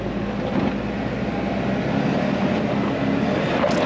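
Four-door Jeep Wrangler's engine running at low revs as it crawls up to a rock ledge, slowly getting louder. A short, louder sound comes near the end.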